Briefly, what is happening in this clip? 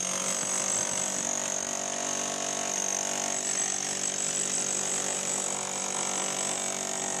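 Electric rotary hammer with a chisel bit breaking out brickwork.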